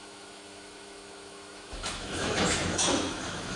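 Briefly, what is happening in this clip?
Steady low hum inside a KONE hydraulic elevator car.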